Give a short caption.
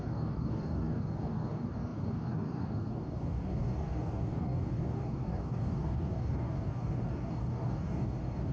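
Steady low-pitched noise of the jet engines and airflow heard inside the cabin of a Boeing 777 airliner.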